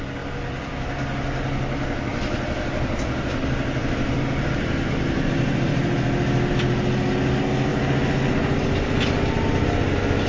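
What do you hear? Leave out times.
Mercedes-Benz Citaro city bus engine pulling under load.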